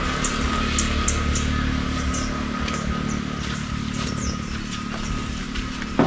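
A motor humming steadily, like an engine at idle, with a thin steady tone over it and scattered short high chirps.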